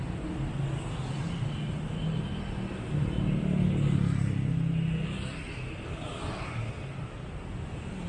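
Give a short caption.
City street traffic: motor vehicles passing close by over a steady background rumble.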